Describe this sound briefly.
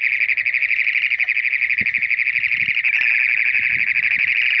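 Great Plains toad's mating call: one long, loud, unbroken trill held through the whole stretch, the male calling with his vocal sac fully inflated.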